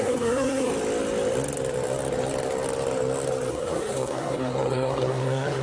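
A motorbike engine running steadily, its hum wavering slightly in pitch.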